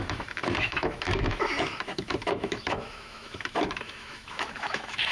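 Irregular clicks, knocks and scraping, metal on metal, as a replacement lower door hinge is worked into place on a Mercury Grand Marquis rear door.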